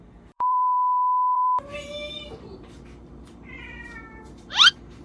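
A steady one-kilohertz bleep tone lasts about a second, then a cat meows twice, each call falling in pitch. Near the end comes a very short, loud whistle that rises sharply in pitch.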